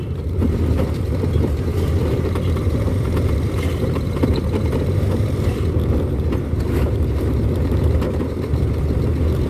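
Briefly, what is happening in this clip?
Steady low rumble of a vehicle's engine and road noise heard from inside its cabin while driving.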